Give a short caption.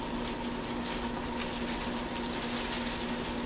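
Crumpled plastic wrap crinkling and rustling as hands press and dab it onto freshly sprayed paint on a canvas, over a steady low hum.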